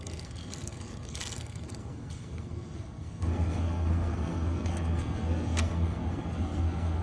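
Steady low hum of a supermarket's refrigerated display case, starting abruptly about three and a half seconds in. Before it there is fainter, even store noise with a few light clicks.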